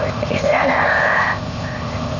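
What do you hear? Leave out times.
A person whispering softly close to the microphone, in two short stretches.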